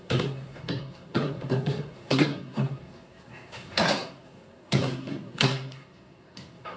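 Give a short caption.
Steel pliers gripping and turning nuts on the bolted joints of a powder-coated steel-tube chair frame: irregular metal clicks, scrapes and knocks, with the tubular frame rattling as it is worked and handled.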